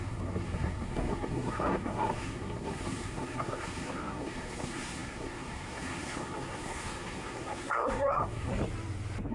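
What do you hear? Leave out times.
A cadaver search dog giving short, wavering, high cries.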